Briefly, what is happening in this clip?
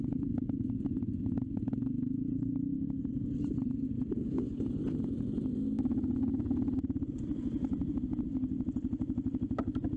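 Off-road trail motorcycle engine running steadily, heard close up from on board the moving bike.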